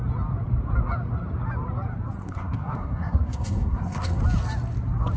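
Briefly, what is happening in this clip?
A large flock of Canada geese honking, many calls overlapping continuously.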